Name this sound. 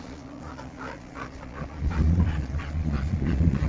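dog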